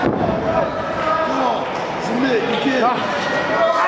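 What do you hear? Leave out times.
Wrestling crowd shouting and calling out, several voices overlapping.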